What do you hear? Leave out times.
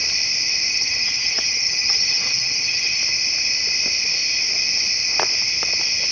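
Steady chorus of night insects, high and unbroken, with scattered light clicks and scrapes from raccoons' claws on a vinyl couch as they clamber and rummage over it.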